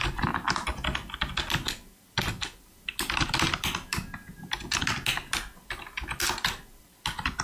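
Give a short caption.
Typing on a computer keyboard: quick runs of keystrokes broken by short pauses, as a line of code is entered.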